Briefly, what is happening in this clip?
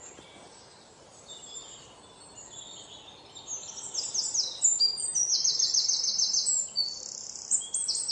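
Small birds chirping and twittering in rapid high trills.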